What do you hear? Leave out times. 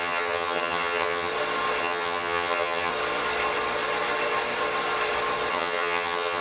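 Sherline mini mill running steadily while its motor-driven table traverses the shaft back to the starting end, a steady mechanical hum and whine with no cutting.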